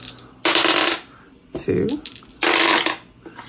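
A pair of small dice clattering on a hard desktop, in two short bursts of rattling clicks about two seconds apart.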